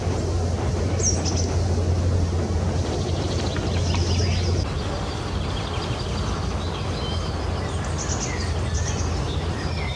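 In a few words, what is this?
songbird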